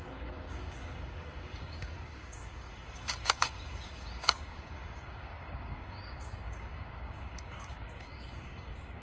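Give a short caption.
Freight train approaching.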